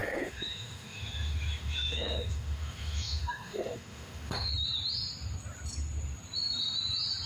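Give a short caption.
Birds chirping in short bursts throughout.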